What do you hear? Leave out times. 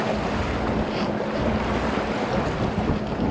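Fishing boat's engine humming steadily at trolling speed, under wind noise on the microphone and water washing past the hull.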